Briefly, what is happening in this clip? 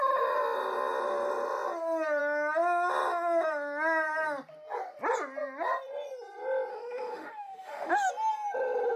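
Two Great Danes howling together in long, wavering howls, with short breaks to draw breath between them.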